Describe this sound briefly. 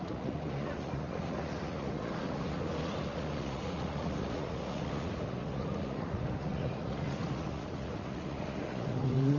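Motorboat engines running through a rough inlet, over the steady wash of waves and wind noise on the microphone.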